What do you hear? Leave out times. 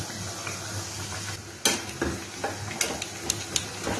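Wire skimmer tapping and scraping against an aluminium kadai as mathri are turned in hot frying oil.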